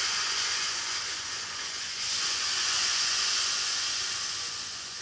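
A rainmaker (rainstick): beads trickling down inside the tube in a steady, even hiss, with a slight break about two seconds in, fading away near the end.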